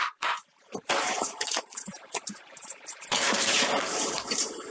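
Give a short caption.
Raw salmon side being handled and slid across a plastic cutting board by gloved hands.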